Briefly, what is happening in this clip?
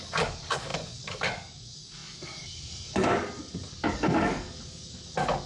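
Irregular metal clinks, knocks and rattles of engine-bay parts being handled and refitted under a truck's hood.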